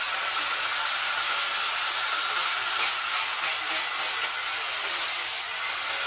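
Hand-held electric angle grinder with an abrasive disc running steadily against kemuning wood, shaping and smoothing it: a continuous motor whine under a rough hiss of abrasive on wood.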